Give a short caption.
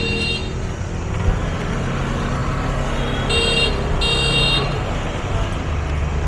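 Street traffic noise with motorbike horns.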